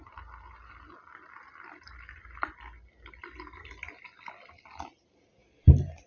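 Coca-Cola being poured over ice in a glass, fizzing and crackling with small drips and clicks. Near the end comes a short, loud low thump, then a sharp click.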